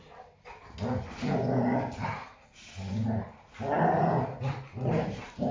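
Two young Dogo Argentinos growling in several short bursts as they wrestle in rough play.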